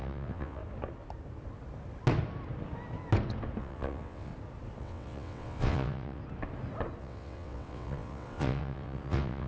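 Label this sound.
fireworks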